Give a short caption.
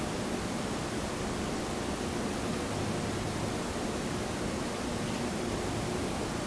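Steady room tone.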